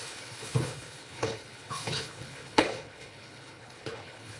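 A spatula stirring a chicken, pea and tomato curry in a metal cooking pot, scraping and knocking against the pot's side in irregular strokes, the loudest about two and a half seconds in, over a light sizzle.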